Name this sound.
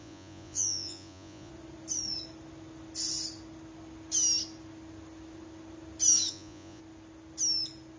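bird chicks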